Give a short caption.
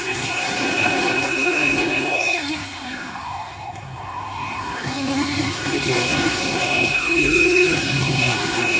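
Handheld vacuum cleaner switched on, its motor whine rising to a steady pitch and running.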